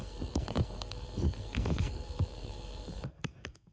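Steady electrical hum with irregular sharp clicks and taps from handling; the hum cuts off suddenly about three seconds in, leaving only a few faint clicks.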